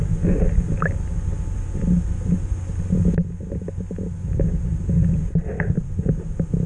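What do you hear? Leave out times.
Water lapping and moving against a kayak hull and an underwater camera housing, heard from just below the surface: a muffled low rumble with scattered sharp clicks and knocks.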